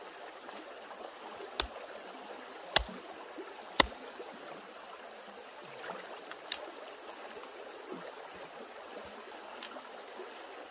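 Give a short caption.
Shallow stream running over stones, with sharp, scattered knocks of a machete chopping meat on a wooden block, about seven in all.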